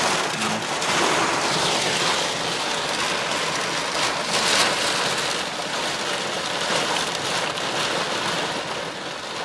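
Heavy rain pelting a car's roof and windows in a severe thunderstorm, heard from inside the cabin as a steady rushing hiss that swells a little about four and a half seconds in.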